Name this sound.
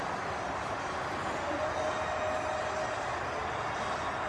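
ballpark ambience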